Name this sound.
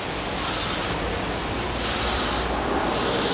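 spray can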